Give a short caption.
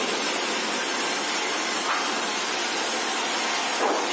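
Sawmill machine cutting timber beams fed through on a roller conveyor: a loud, steady rush of saw noise that runs without pause.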